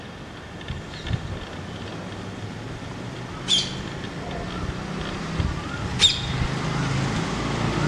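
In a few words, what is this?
parakeet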